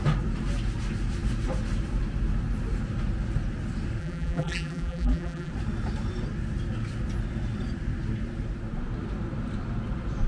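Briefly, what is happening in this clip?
A steady low rumble of background noise.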